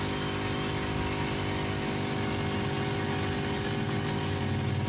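A steady machine hum made of several even tones, growing a little louder about four and a half seconds in.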